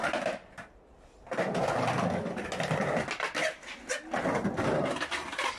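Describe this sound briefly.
Skateboard wheels rolling and carving across a concrete bowl, with a rushing rumble that rises and falls. It is broken by sharp clacks and slaps of the board and trucks striking the concrete. The sound stops briefly several times between runs.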